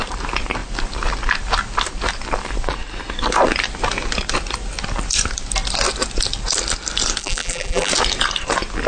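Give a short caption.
Close-miked chewing of large cooked shrimp with the shell on: dense, irregular crunches and clicks as the tough shell is bitten and ground between the teeth.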